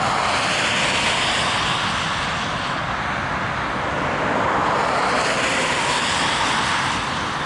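Distant Airbus A330-300 jet airliner climbing away after takeoff: a broad, rushing engine roar that swells and fades twice.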